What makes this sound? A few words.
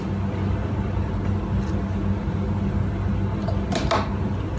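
gas stove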